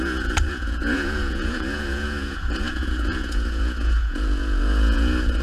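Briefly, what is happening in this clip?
Dirt bike engine revving up and down as it rides a rough trail, its pitch rising and falling with the throttle. Wind rumbles on the microphone throughout, with scrapes and a few sharp knocks from the bike over the ground.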